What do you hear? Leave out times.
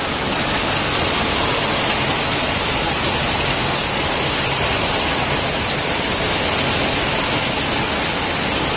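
Heavy rain falling steadily on a flat concrete rooftop, a constant even rush that does not change in strength.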